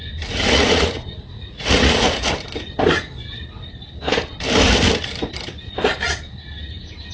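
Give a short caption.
Fabric being handled and shaken: a series of short rustling, flapping bursts at irregular intervals, over a faint steady high whine.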